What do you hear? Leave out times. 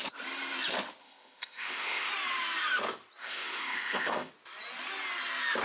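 Cordless power drill boring holes through a wooden rail and the plastic barrel hull.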